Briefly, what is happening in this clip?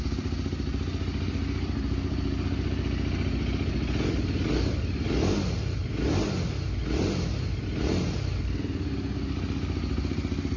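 BMW G310RR single-cylinder engine breathing through a Yoshimura exhaust with a Roar cat resonator and the dB killer removed, running with repeated short, sharp throttle blips.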